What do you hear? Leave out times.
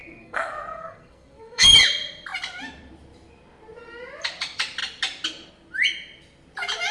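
Alexandrine parakeet giving a run of squawks and chattering calls, several sliding up or down in pitch.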